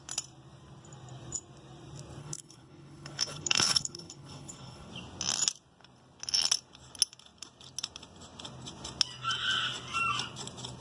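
Small steel cap screws clinking and clicking against metal as they are set into the diaphragm pump's piston cover and turned in by hand. The clicks are scattered and sharp, and the loudest clinks come at about three and a half, five and six seconds in.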